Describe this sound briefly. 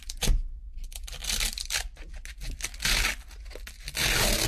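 Velcro circles being ripped off a board covered in Velcro strips.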